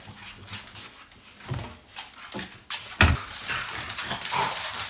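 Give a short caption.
A French bulldog's noises as it moves about, over a run of sharp clicks and knocks.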